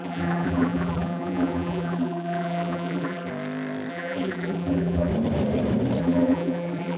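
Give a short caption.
Big-tired mud trucks' engines revving hard as they churn through water and mud, the pitch dropping and climbing again several times, with the rush of spraying mud and water.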